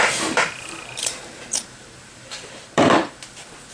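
A few faint, light clicks and taps of small objects being handled, between a woman's speech trailing off at the start and a single spoken word about three seconds in.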